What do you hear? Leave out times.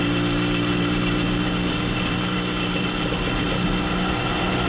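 Dafra Super 50cc motorcycle's small single-cylinder engine running at a steady cruising speed, heard from the handlebars with wind and road noise.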